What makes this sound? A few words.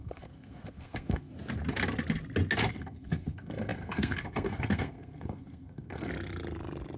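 toy handling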